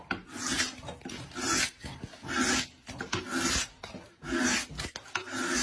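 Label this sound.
wood carving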